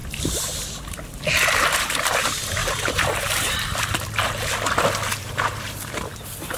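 Feet splashing and sloshing through shallow muddy water in irregular wading steps, loudest about one and a half seconds in.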